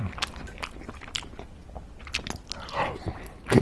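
A person chewing soft spätzle pasta close to the microphone: wet mouth sounds with scattered small clicks.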